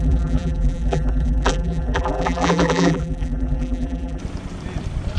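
Wind rumbling on the microphone aboard a canoe, with a few sharp knocks and clicks from gear being handled in the hull, loudest in a short cluster about two and a half seconds in.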